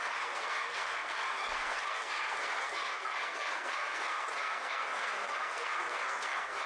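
Theatre audience and cast applauding: dense, steady clapping of many hands.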